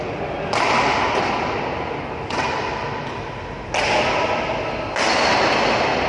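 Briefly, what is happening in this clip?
Badminton rackets striking a shuttlecock in a doubles rally.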